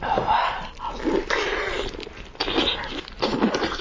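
A person chewing a mouthful of braised octopus close to the microphone, with wet, irregular mouth sounds.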